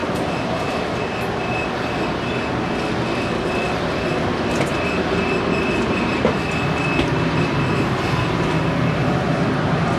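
Steady mechanical rumble and hum inside a passenger rail car of a standing train, from the car's ventilation and onboard equipment. A faint high whine comes and goes over it, with a single sharp click about six and a half seconds in.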